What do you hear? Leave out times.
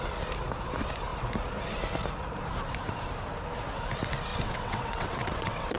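Irregular crunching and crackling of footsteps and a radio-controlled rock crawler's tyres over snowy, twiggy trail ground.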